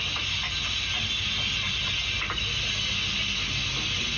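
Soft rubbing and a few faint crackles from a foam squishy toy being squeezed in the fingers close to the microphone, over a steady hiss.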